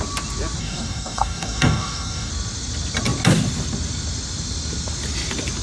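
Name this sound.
insects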